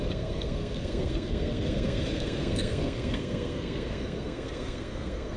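Steady wind buffeting the microphone over the wash of ocean surf.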